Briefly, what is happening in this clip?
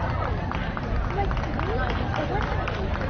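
Murmur of ringside spectators talking.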